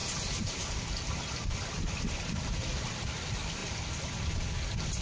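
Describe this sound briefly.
Water splashing and sloshing as a crowd of tilapia jostle and gulp at the surface.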